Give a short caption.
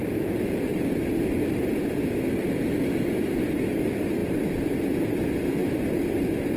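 Steady rushing of river water pouring down a smooth granite rock slide into a pool, an even, unbroken noise that stays at the same level throughout.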